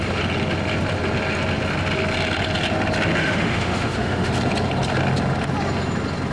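Steady hiss and low hum of an old camcorder tape recording, with no clear single sound standing out.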